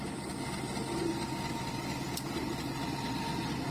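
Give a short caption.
CC201 diesel-electric locomotive's engine running as it slowly hauls a train past at close range.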